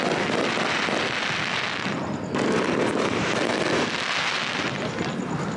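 Aerial fireworks bursting overhead with a dense crackle, a fresh burst starting about two seconds in.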